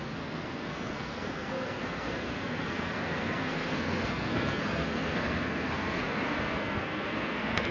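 Steady street noise heard from a moving bicycle: wind on the microphone mixed with the rumble of cars in slow city traffic, getting a little louder midway, with a few faint clicks near the end.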